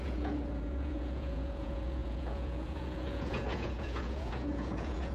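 Hitachi excavator's diesel engine running under load, heard from the operator's cab, with a constant whine over its low hum; a few knocks and scrapes about halfway through as the bucket digs in a muddy ditch.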